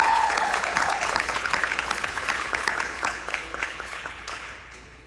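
Audience applauding, loudest at the start and dying away over the last second or two.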